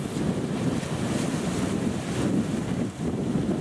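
Sea waves breaking and washing over rocks, with wind buffeting the microphone in a steady low rumble that drops away briefly about three seconds in.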